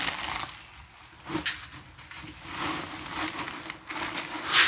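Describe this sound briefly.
Plastic bags of deer feed crinkling and tearing as they are handled and opened, in several bouts with short quieter gaps, and feed poured from a bag into the metal hopper of a deer feeder.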